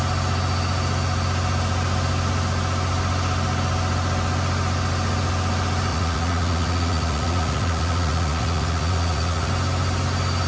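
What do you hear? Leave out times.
A river boat's engine running steadily underway: an even, unbroken low drone with a strong hum and steady higher tones over it.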